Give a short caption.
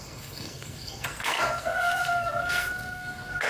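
A rooster crowing several times, among sharp clicks and knocks.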